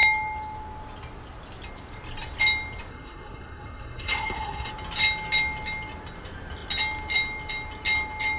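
Wire balloon whisk beating liquid egg tart filling in a glass mixing bowl, its tines clicking against the glass in several quick runs. Each run leaves the glass bowl ringing with a clear, steady tone.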